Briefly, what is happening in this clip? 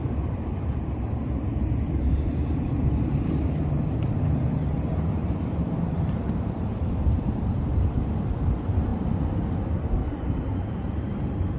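Steady open-air ambience: an even, low rumble with a thin, high, steady tone running above it.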